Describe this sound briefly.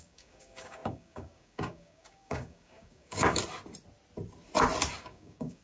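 Vegetables being handled and set down on a metal roasting tray.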